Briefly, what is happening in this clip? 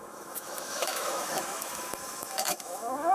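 Scattered small clicks and taps of hand work on a wiring connector, as wire cutters are handled and crimped terminal pins are pushed back into a plastic connector housing.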